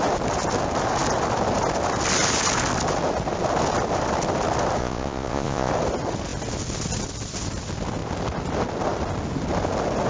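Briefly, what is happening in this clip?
Wind rushing over the microphone of a camera on a motorcycle at highway speed, surging in gusts several times, with the Harley-Davidson Sport Glide's engine and road noise underneath.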